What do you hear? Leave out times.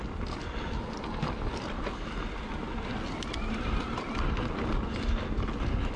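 Mountain bike descending a rocky, rooty trail: tyres crunching over gravel and stones, with scattered knocks and rattles from the bike, and wind rumbling on the microphone.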